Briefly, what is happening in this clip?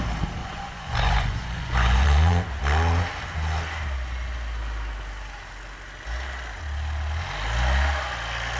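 Lada Niva's engine revving hard and easing off again and again as the 4x4 churns through deep snow, wheels spinning and throwing up snow.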